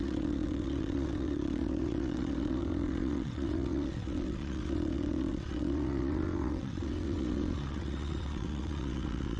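Enduro dirt bike engine running hard on a rough trail, its pitch dipping and climbing again several times between about three and a half and seven and a half seconds in as the throttle is rolled off and opened.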